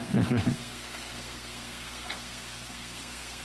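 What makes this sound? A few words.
microphone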